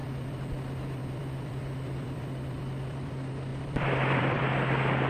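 Quest Kodiak's turboprop engine and propeller running steadily in cruise, a constant low hum under a noisy haze. About three and a half seconds in, a louder radio hiss opens up.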